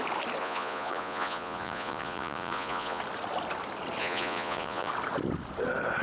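Small waves washing against a rocky shoreline, with a couple of louder low thumps about five and a half seconds in.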